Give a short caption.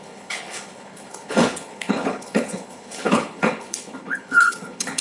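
Polystyrene pizza board knocking, tapping and scraping on a tiled floor as a Scottish terrier puppy plays with it.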